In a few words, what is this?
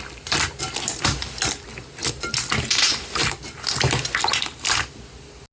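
slime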